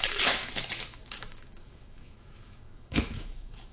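Foil wrapper of a Donruss football card pack crinkling and tearing as it is ripped open, loudest in the first second. Then softer rustling and clicks of the cards being handled, with a single knock about three seconds in.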